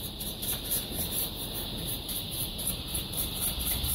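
Bristle paintbrush scrubbing the plastic housing of an Allen-Bradley ControlLogix PLC module, faint quick scratchy strokes about four or five a second.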